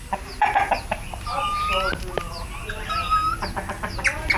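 Animal calls: short high chirps and a drawn-out whistled note, with a sharp knock a little after two seconds in.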